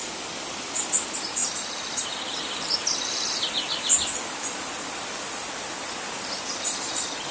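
Shallow river running over stones: a steady rushing babble. Birds chirp high above it now and then, with a run of quick repeated notes about three to four seconds in.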